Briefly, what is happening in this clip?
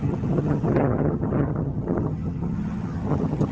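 M8 Greyhound armored car's Hercules six-cylinder gasoline engine running steadily as the vehicle drives across grass.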